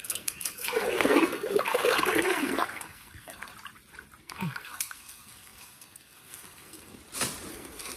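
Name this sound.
fish splashing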